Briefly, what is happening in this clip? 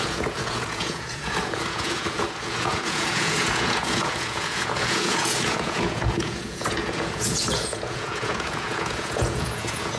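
Rubber-gloved hands squeezing and stirring a sponge through thick, foamy paste in a sink: continuous wet squishing and squelching, thick with small crackling clicks.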